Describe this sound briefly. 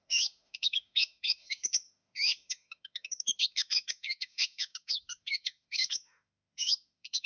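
Long-tailed shrike (cendet) singing.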